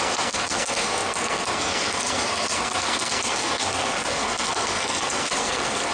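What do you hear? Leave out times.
Steady rain pattering, a dense even hiss of fine drops.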